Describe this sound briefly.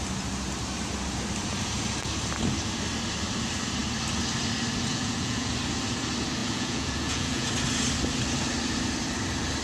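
Diesel commuter train pulling away from a station platform: a steady low rumble with faint wheel-on-rail clicks as it draws off.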